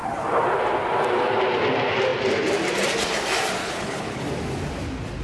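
Jet noise from the USAF Thunderbirds' F-16 Fighting Falcons. It swells up about half a second to half a second in, is loudest around the middle, and eases a little toward the end.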